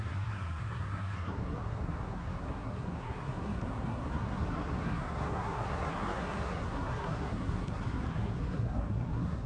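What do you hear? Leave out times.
Powder-snow avalanche rushing down a mountainside.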